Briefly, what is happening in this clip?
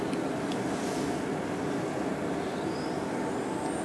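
Steady hum and rushing noise inside a standing Stockholm Metro C14 car, from the train's running auxiliary equipment while it waits at the platform, with a few faint steady tones in the hum.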